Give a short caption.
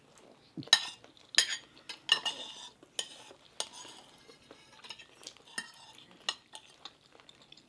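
Metal forks and spoons clinking and scraping against ceramic plates and glass bowls in scattered sharp clicks while food is eaten.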